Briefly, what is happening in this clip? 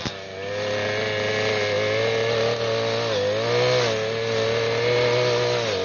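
Backpack brush cutter's petrol engine running at high speed while its metal blade cuts thick, dense carpet grass. The engine note sags and recovers several times as the blade takes the tough grass.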